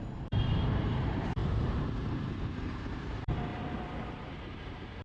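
Wind rumble on the microphone and road and engine noise from a motorcycle being ridden, with traffic around it. It is broken by short sudden dropouts about four times.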